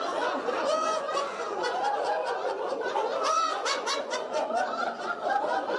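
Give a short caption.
A group of people laughing together, many voices overlapping in continuous giggles and chuckles: deliberate laughter-yoga laughter, a laughing exercise done as a group.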